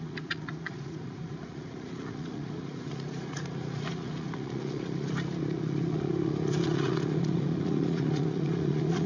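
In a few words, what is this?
engine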